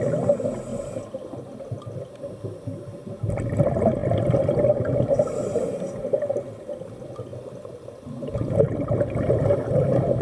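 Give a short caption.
Scuba diver's regulator breathing underwater.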